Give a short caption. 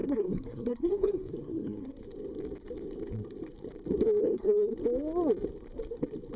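Muffled underwater sound, dull and cut off above the low range, with a few wavering pitched calls that rise and fall.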